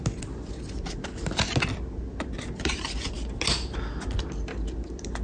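Pokémon trading cards handled in a stack: faint soft clicks and light scraping of card against card, with one sharper click just before three and a half seconds in.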